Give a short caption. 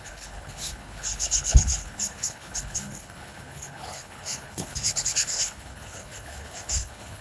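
Brush-tip marker nib stroking across sketchbook paper in short, scratchy strokes while colouring in, in several quick clusters.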